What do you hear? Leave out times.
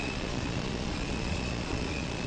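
Talgo coach wheelsets rolling through a track gauge changer that shifts them from 1435 mm to 1520 mm, with a steady high squeal and occasional sharp metal clunks.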